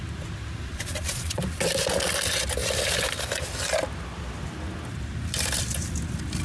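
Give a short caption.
A metal can scraping and scooping through wood ash and charcoal chunks, with clinks and rattles.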